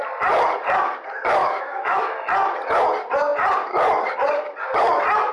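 Dog barking over and over, two or three short pitched barks a second with no break.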